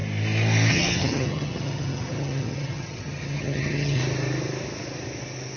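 A motor vehicle engine running, swelling loudest about half a second in and again around four seconds in.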